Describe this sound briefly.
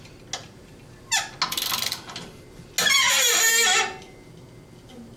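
Torque wrench's ratchet working a 9/16-inch socket on a bolt: short bursts of rapid ratchet clicking.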